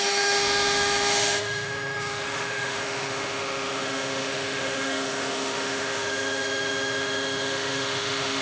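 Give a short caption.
Table saw running with a steady hum.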